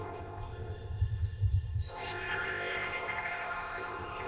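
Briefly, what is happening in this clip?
Air horn of an approaching EMD SD40-2 freight locomotive sounding for a grade crossing.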